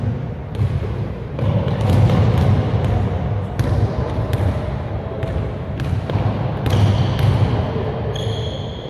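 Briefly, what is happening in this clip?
A basketball dribbled and bouncing on a hardwood gym floor in an irregular run of thuds, with short high sneaker squeaks in between, all echoing in the large hall.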